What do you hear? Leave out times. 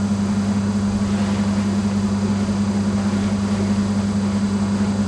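Steady electrical mains hum, a low even drone over faint hiss.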